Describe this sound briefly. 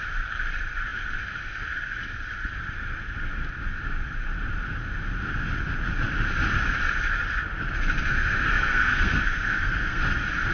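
Steady wind and road noise from a car driving along: a constant rushing hiss over a low rumble of tyres and buffeting on a camera mounted outside the car.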